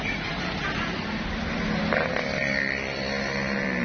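Busy road traffic: a tractor-trailer's engine and tyres rumbling as it pulls away. About two seconds in, another vehicle's engine note comes up over it and drops in pitch near the end as it passes.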